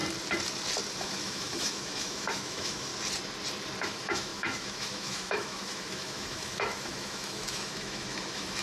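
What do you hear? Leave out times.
Diced pancetta sizzling in a cast-iron skillet while a wooden spatula stirs it, with irregular clicks and scrapes of the spatula on the pan.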